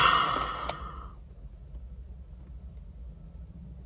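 A woman's audible sigh, a breathy exhale lasting about a second that fades out, with a small click near its end; then only faint low hum.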